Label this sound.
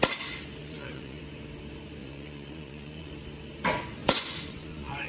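softball bat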